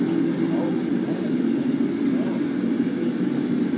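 Steady drone of commercial kitchen machinery, even and unbroken, with voices faintly underneath.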